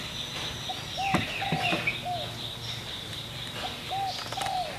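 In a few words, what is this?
dove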